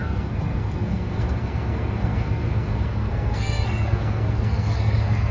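Outdoor ambience: a steady low rumble, with a short high-pitched call about three and a half seconds in and fainter high calls shortly after.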